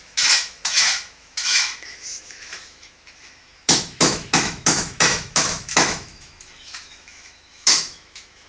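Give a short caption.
Hammer blows on a masonry wall, knocking out a rough opening for an air conditioner.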